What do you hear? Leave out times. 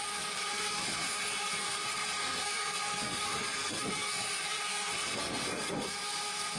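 Steady whining hum of a motor-driven fan, the kind used to draw the fire while raising steam on a miniature locomotive.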